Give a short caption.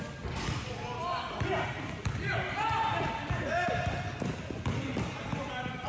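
Basketball game on a hardwood gym floor.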